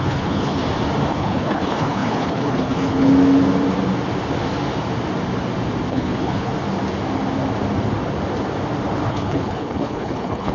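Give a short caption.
Steady low rumble of road traffic.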